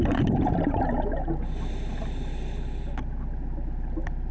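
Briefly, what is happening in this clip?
Scuba diver breathing through a regulator underwater.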